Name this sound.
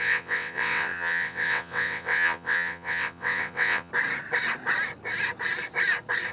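hand saw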